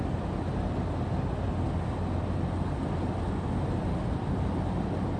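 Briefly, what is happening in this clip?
Steady low hum of a car heard from inside its cabin, with no change in pitch or level.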